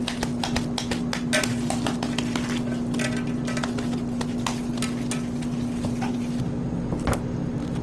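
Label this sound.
paper crinkling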